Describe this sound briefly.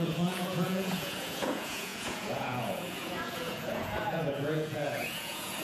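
Several people talking and calling out in a large hall over a steady high hiss.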